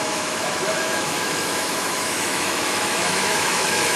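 Shrink-wrap tunnel's blower fan running, a steady rush of air with a faint whine in it.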